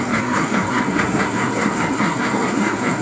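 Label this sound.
background noise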